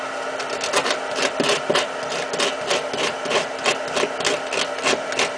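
Hand work with wire and parts at a workbench: a rapid, irregular run of scratchy clicks, about four a second, starting about half a second in, over a steady low hum.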